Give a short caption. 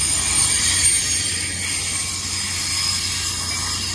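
ACE commuter train's bilevel passenger cars rolling past on steel rails, a steady rumble under a thin, high squeal from the wheels.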